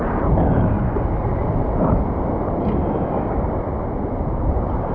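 Surf washing and sloshing around a wading angler, a loud, steady rush of churning water close to the microphone.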